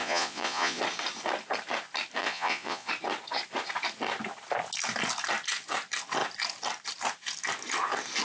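Close-miked mouth chewing a mouthful of kimbap: a quick, even run of wet smacks and clicks, about three to four a second.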